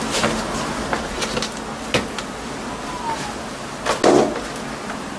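Light taps of ears of corn being laid into a bamboo steamer, then one louder wooden knock about four seconds in as the steamer is handled and its woven bamboo lid goes on.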